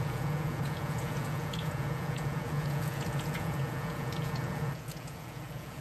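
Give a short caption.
Battered kabocha pumpkin slices deep-frying for tempura in a pot of hot oil: steady sizzling with scattered small pops of spattering oil.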